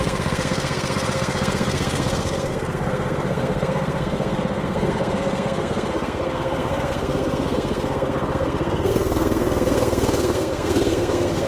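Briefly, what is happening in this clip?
Minibike engine running steadily while the bike is ridden, with its tone shifting abruptly a few times.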